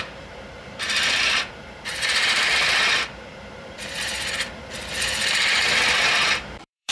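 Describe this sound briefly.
Abrasive strokes rubbing across wood.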